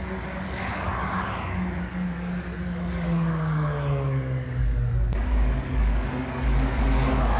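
Two cars driving past on a race track one after the other, each engine note falling in pitch as it goes by, with tyre and wind rush. A strong low rumble comes in about four and a half seconds in.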